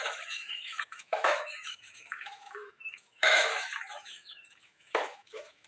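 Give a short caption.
A spoon stirring githeri, boiled maize and beans, in a metal cooking pot: irregular scrapes and knocks of the spoon against the pot, with the beans shifting.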